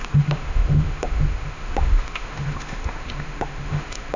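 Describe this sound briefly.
Close-miked ASMR mouth sounds.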